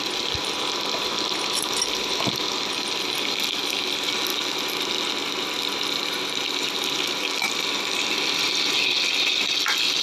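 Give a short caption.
Green chillies sizzling in oil in a nonstick pan.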